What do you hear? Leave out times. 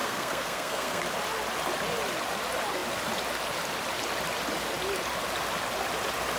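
Shallow creek running over a stony bed: a steady rush of flowing water.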